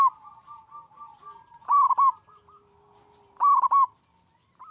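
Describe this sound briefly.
Zebra dove (perkutut) singing.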